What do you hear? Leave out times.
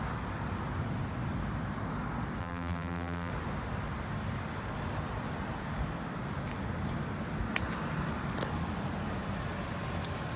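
Steady outdoor background noise, a low rumble such as distant traffic.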